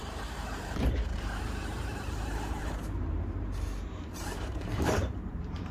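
Electric drivetrain of a 1/10-scale RC rock crawler running steadily as it creeps up a plywood ramp, with two sharp knocks about a second in and near the end, the second the louder.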